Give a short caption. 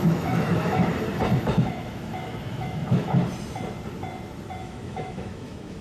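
JR East E233-series electric train running past over a level crossing, its wheels clacking over rail joints.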